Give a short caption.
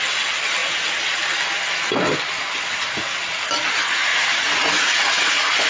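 Chicken pieces sizzling in a wok while a metal spoon stirs and scrapes them around the pan.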